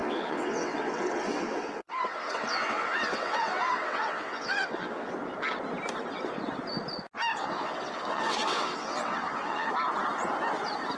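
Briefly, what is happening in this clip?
A large flock of geese calling, many short honks overlapping into a steady chorus, with two brief breaks.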